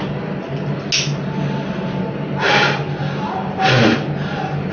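A person blowing hard through an N95 mask at a lighter flame: three forceful puffs of breath, one after another about a second apart. A lighter clicks about half a second in.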